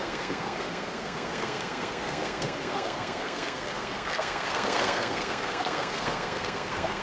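Shallow river current rippling steadily over a rocky riffle, with a few brief splashes a little past halfway as someone wades in the water.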